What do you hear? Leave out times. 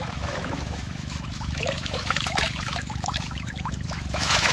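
Shallow lake water sloshing, trickling and dripping as hands grope along the bottom for snails, with a few louder splashes, the biggest late on. A steady low rumble runs underneath.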